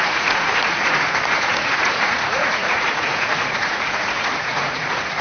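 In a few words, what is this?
applause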